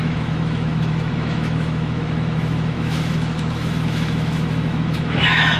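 A steady low hum with a few even tones underneath, like a motor or electrical hum, unchanged throughout; just before the end, a short sharper burst of noise.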